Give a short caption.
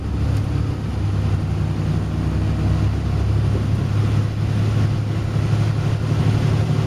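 Inside a moving Volvo B7RLE single-deck bus: the engine drones steadily together with road noise, its note rising and falling as the bus pulls away, changes gear and eases off.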